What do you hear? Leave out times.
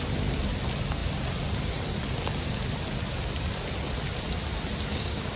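Steady light rain falling, an even hiss with scattered single drops ticking at irregular moments.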